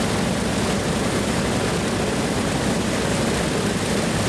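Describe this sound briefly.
Lockheed Super Constellation's Wright R-3350 radial piston engines and propellers running steadily on the ground: a loud, even drone.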